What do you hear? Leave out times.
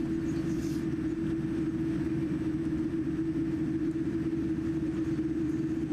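Cabin noise inside a Boeing 787-9 airliner taxiing: a steady drone with a strong, constant low hum.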